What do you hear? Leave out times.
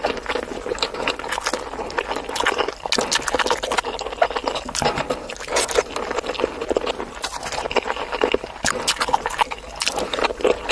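Close-miked eating of whole boiled eggs in masala sauce: soft wet biting and chewing with many quick sticky mouth clicks and smacks, going on without a break.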